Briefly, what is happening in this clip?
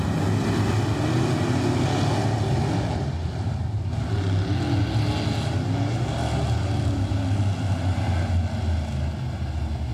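Pack of dirt-track modified race cars' V8 engines running around the oval, a loud steady engine drone that rises and falls as the cars come by.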